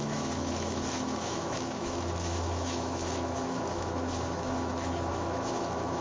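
Khoya (mawa) being stirred and scraped with a silicone spatula as it roasts in a nonstick kadai, with a soft sizzle and a low hum from the induction cooktop that comes in about half a second in and dips out briefly a few times.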